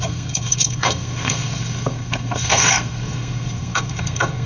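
Small clicks and scraping of a plastic cable connector being handled and pushed onto a computer motherboard header, with one longer rasping rub about two and a half seconds in, over a steady low hum.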